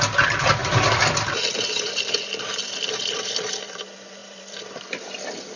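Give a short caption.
Live clams being rinsed in a stainless-steel pot at a kitchen sink. First the soaking water is poured off, with shells clinking against the steel.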